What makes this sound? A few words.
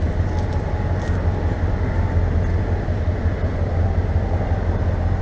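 car engine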